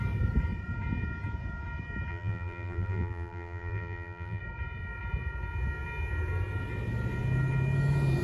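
Railroad crossing warning bells ringing steadily while the gates come down. From about seven seconds in, an approaching diesel locomotive's horn sounds and grows louder.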